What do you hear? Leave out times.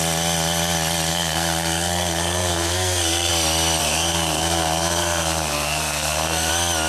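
Small engine of a CY80 mini rotary tiller running steadily under load as its tines churn soil, its pitch wavering slightly as the load shifts.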